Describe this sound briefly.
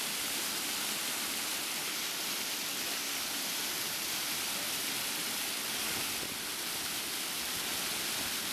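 Steady rushing of water from an artificial wave-riding machine, a fast sheet of water pouring up a sloped blue surface and breaking into spray.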